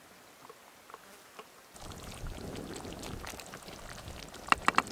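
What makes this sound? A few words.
stew pot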